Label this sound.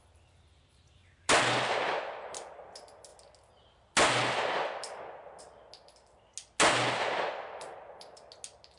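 pistol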